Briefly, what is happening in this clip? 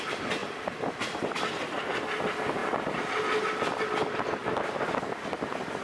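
Passenger train carriages running along the track at speed, heard from an open carriage window: wheels clatter over the rails with irregular clicks under a steady rushing noise.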